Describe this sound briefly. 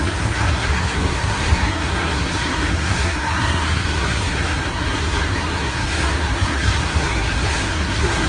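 Freight train hopper cars rolling past: a steady, continuous rumble of steel wheels on rail.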